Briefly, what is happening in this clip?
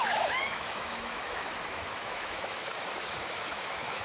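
Shallow rocky stream running steadily over stones, a constant rushing of water.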